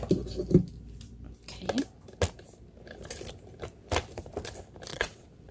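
Scattered sharp clicks and knocks of hands and the phone camera handling around a sewing machine, about six in all, the loudest about half a second in.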